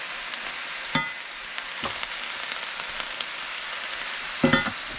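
Vegetables sizzling as they fry in a skillet, a steady hiss. A sharp metal tap comes about a second in and a louder clatter near the end as a fork and spatula turn the spinach, onion and pepper in the pan.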